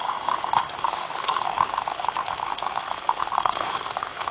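Hot water poured in a steady thin stream from a jug into a ceramic mug, splashing as the mug fills.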